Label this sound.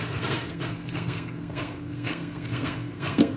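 stirring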